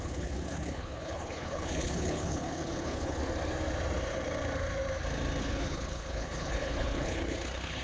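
Small single-cylinder engine of a Coleman CT200U mini bike running steadily while riding along a road, with wind noise over the microphone.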